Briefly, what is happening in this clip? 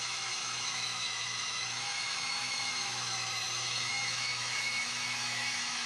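FMA Direct Dragonfly 5 micro electric RC helicopter in flight: its electric motors and spinning rotors make a high, steady whine.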